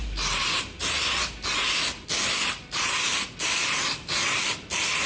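Aerosol can of clear acrylic lacquer spraying a light dust coat in a run of short hissing bursts, about eight, each roughly half a second long with brief pauses between.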